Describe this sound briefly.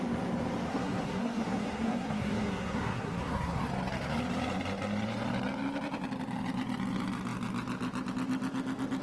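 Ford GT40's V8 engine idling.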